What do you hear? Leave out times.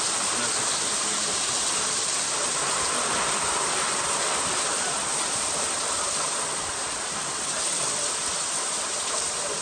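Rain falling steadily, a constant hiss.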